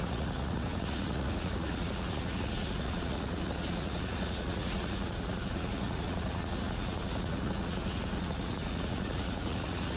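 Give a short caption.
Boeing CH-47 Chinook running on the ground, its twin Lycoming T55 turboshafts and tandem rotors making a steady high turbine whine over a low rotor drone.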